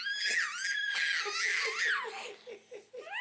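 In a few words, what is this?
baby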